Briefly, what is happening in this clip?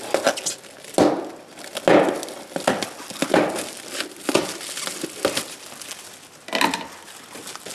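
Clear plastic wrapping being slit with a knife and pulled off a metal equipment case, crinkling and tearing irregularly.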